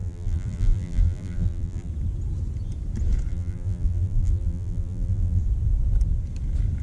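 Wind buffeting the camera's microphone outdoors: an uneven low rumble that rises and falls, with a few faint ticks over it.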